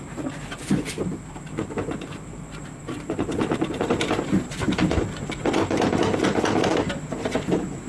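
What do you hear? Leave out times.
Scattered light clicks, taps and knocks from hands handling wires and parts in a bench grinder's painted sheet-metal base.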